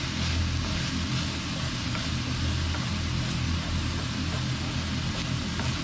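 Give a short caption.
Minced pork, onion and shiitake sizzling steadily in a nonstick wok as wooden chopsticks stir and toss it, with scattered light ticks of the chopsticks against the pan over a steady low hum.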